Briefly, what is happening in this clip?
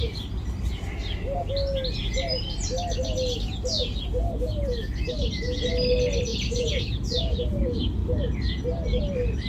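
Several birds chirping and twittering without a break.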